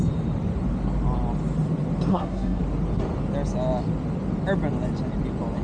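Busy city street ambience: a steady low rumble of traffic, with snatches of people talking in the background.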